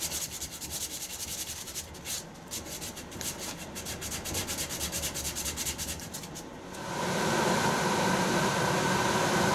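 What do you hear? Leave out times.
Power-tool sanding on wood.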